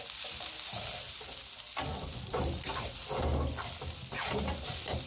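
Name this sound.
stir-frying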